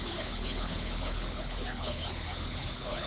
碧雲寺, Hsiao Liouciou Island - in front of the temple
In the square in front of the temple, Traffic Sound
Zoom H2n MS+XY
Pingtung County, Taiwan